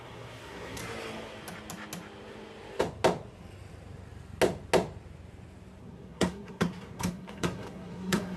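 A dozen or so sharp, irregular knocks from hand work fastening a service-entrance pipe at a roof eave, starting about two and a half seconds in. Under them runs a steady low hum that grows louder near the end.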